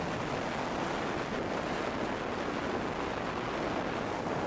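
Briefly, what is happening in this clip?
Powerboat with a 460 cubic-inch Ford big-block V8 running at speed over chop: heavy wind rush on the onboard microphone and rushing water, the engine note mostly buried underneath.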